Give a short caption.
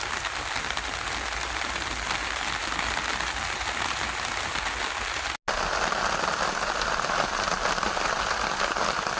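Steady rain falling.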